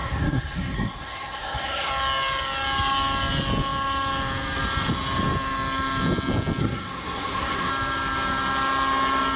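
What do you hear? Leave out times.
Raptor 50 Titan nitro RC helicopter flying: its two-stroke glow engine and rotors whine steadily, the pitch gliding up and down as the helicopter moves about. Strong wind gusts rumble on the microphone underneath.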